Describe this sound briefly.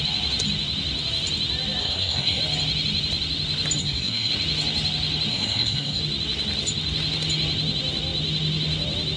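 A continuous high-pitched alarm with a rapid warble, sounding without a break, over a low steady motor hum.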